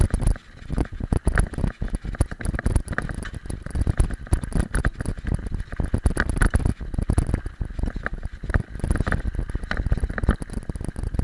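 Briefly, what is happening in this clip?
Mountain bike ride over a loose gravel road: a continuous rough rumble from the tyres on the stones and wind on the microphone, with frequent rattles and knocks as the bike jolts over the bumps.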